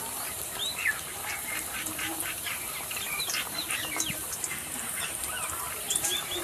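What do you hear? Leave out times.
Vegetable spring rolls deep-frying in hot oil in a karahi: a steady sizzle and bubbling.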